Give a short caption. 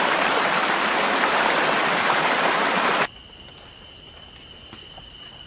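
Edited nature ambience.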